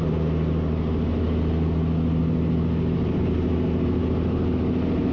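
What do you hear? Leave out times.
Cabover Peterbilt 362 diesel truck engine running steadily under way, a low drone with a steady hum.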